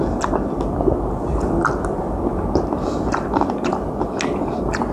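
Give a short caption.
A man chewing and eating close to the microphone, spooning soaked dried-fruit compote (khoshaf) from a bowl. There are many small scattered clicks of mouth and spoon.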